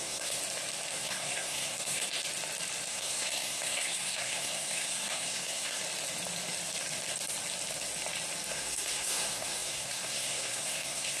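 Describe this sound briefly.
Chopped onions sizzling as they fry in oil in an open pressure cooker, being browned.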